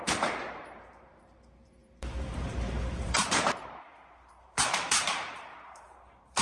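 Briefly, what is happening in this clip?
Gunshots in an indoor shooting range.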